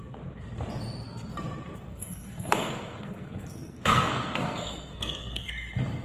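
Badminton rackets striking the shuttlecock in a fast doubles rally: about six sharp hits, the loudest, a hard smash, about three and a half seconds in. Shoes squeak on the court floor between the hits, and the hall makes it all echo.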